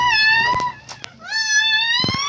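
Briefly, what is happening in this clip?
Newborn puppies crying in a run of short, high-pitched squeals, each rising and falling in pitch, about eight in all.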